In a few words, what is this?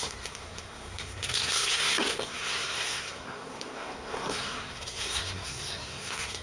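box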